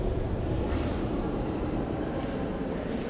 Rue de la Légion dHonneur, Saint-Denis, France - La Basilique de Saint-Denis (Lady Chapel)
The quietest spot in La Basilique de Saint-Denis with an almost constant stream of local people lighting candles and offering prayers (recorded using the internal microphones of a Tascam DR-40).